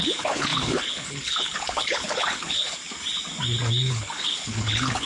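Animal calls: a short high chirp repeating about two to three times a second, with two low calls about three and a half and four and a half seconds in.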